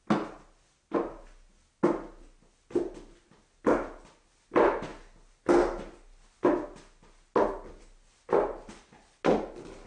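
Footsteps walking up hollow wooden stairs, a steady tread of about one step a second, each a hollow knock on the wood.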